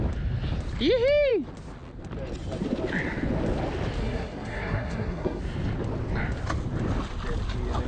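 Wind buffeting the microphone in a dense low rumble with irregular thumps, over the wash of choppy sea. A man's single high whoop rises and falls about half a second in.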